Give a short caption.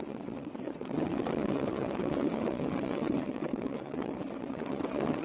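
Motorcycle engine running under way, mixed with heavy wind buffeting on the phone's microphone that gives a continuous crackling rumble.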